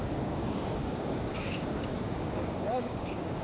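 Steady rush of shallow ocean surf washing around, mixed with wind buffeting the microphone.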